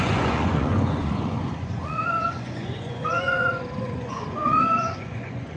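Stray cats yowling at each other in a face-to-face standoff: several short rising wails about a second apart, over a long, lower drawn-out yowl through the middle.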